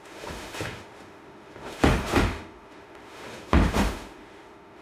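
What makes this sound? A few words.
dancer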